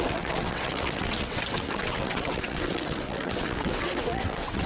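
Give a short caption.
A pack of runners jogging on a tarmac path, with steady footfalls, wind buffeting the microphone, and indistinct chatter from the runners around.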